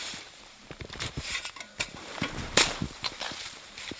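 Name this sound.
snow shovel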